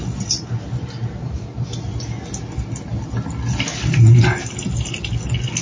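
Bathroom faucet running a thin stream of water into the sink drain, with small drips and spatter. A short voice sound cuts in about four seconds in and is the loudest thing.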